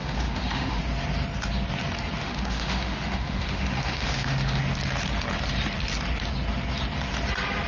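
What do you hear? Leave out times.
Hands handling an earbud box and its clear plastic insert tray: scattered light clicks and taps over a steady low hum.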